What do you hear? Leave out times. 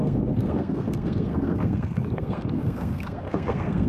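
Wind rumbling steadily on the microphone over water splashing and lapping against a kayak as it is paddled, with a few faint light ticks.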